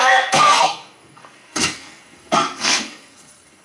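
A man coughing and gagging in about five harsh bursts, the first two loudest, as he forces down a gulp of cat food mixed with mayonnaise.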